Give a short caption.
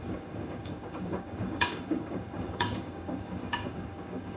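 Panasonic VX6 front-loading washing machine in the main wash of its Mud programme: the drum is turning the wet load in a steady low churn.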